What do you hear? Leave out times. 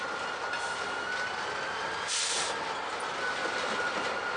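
CSX diesel locomotive rolling slowly past, its wheels squealing on the rail with a steady, gently wavering high tone, slowly growing louder.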